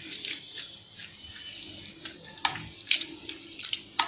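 Grated potato being washed by hand in a steel plate of water: quiet sloshing and dripping, with a few sharper splashes from about two and a half seconds in.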